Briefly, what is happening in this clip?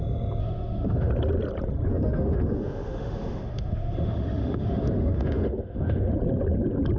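Underwater sound of a scuba diver breathing through a regulator.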